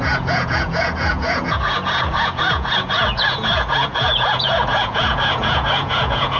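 Hand fretsaw with a fine blade cutting slowly through dense purpleheart wood: an even, rhythmic rasp of several strokes a second. A steady low hum runs underneath.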